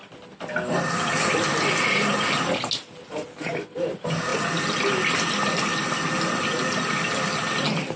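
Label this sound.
faucet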